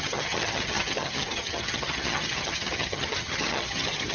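Heavy hailstorm: hailstones pelting down in a dense, rapid clatter of impacts over a steady rushing noise.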